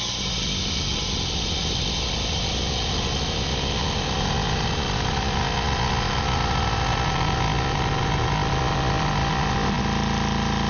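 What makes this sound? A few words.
air compressor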